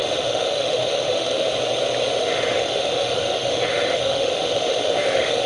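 FM weather radio putting out steady static hiss, with three short faint warbling data bursts about a second apart in the second half, the pattern of the SAME end-of-message code that closes an emergency alert.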